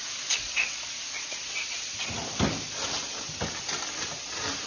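Mahi fillets frying in hot oil, a steady sizzle, with a few scattered knocks and clicks of kitchen things being handled.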